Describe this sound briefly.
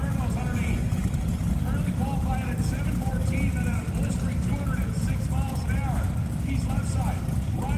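Manual-transmission drag cars' engines running, with people talking.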